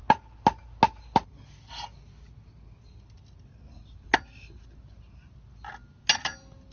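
Hammer striking a new deck post's metal post base: a quick run of about seven blows, roughly three a second, each with a short metallic ring, then a single blow about four seconds in and two more close together near the end.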